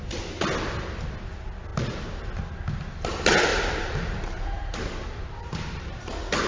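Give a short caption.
Squash rally.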